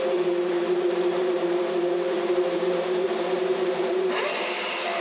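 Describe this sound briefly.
A grid of Auto GP single-seater race cars holding their engines at high revs, giving one steady combined engine note.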